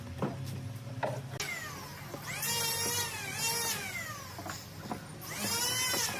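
A few light knocks of pine boards being set down on a wooden workbench. Then a rooster crows twice, the first crow long and rising and falling in pitch, the second shorter.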